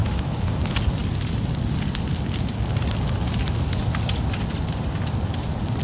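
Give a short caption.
Large brush-pile fire of storm-broken tree limbs burning, a steady rush of flame with many sharp crackles and pops from the wood.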